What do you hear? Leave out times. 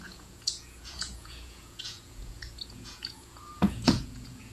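Close-up mouth sounds of a person eating balut, a boiled fertilized duck egg: irregular wet chewing, smacking and slurping, with small crackles of eggshell as pieces are picked off.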